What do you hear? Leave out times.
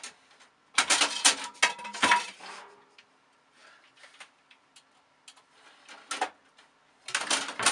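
A cat scrambling and clawing at a curtain and the side of a computer tower: about five bursts of rattling and knocking.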